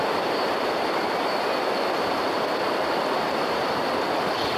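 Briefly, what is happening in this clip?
Steady rushing of water at an even level, with a thin high steady tone over it.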